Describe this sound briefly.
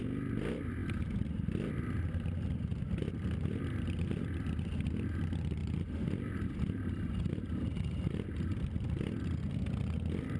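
Motorcycle engine running loud and close, its pitch rising and falling with throttle blips as the bike moves at walking pace.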